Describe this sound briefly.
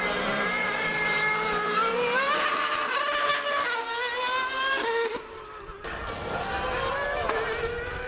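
High-revving V8 engine of a Mercedes Formula One car and a 1000cc Yamaha R1M superbike accelerating hard from a standing start. The engine notes climb and drop back several times through rapid upshifts.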